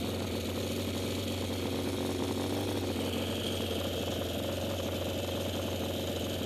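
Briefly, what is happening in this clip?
Yamaha XS650 parallel-twin engine of a vintage racing sidecar outfit idling steadily, heard close up from the rig.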